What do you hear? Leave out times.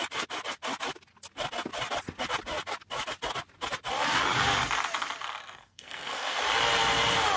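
Electric drill boring pilot holes through the wooden shell of a bass drum.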